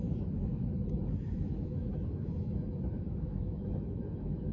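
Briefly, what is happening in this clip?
Freight train of covered hopper cars rolling past at a level crossing, its wheels making a steady rumble on the rails, heard from inside a car.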